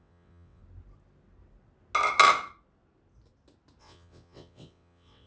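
Steel flour sieve knocked and shaken against a steel mixing bowl while sifting wheat flour and semolina: one louder metallic clatter about two seconds in, then a quick run of light taps.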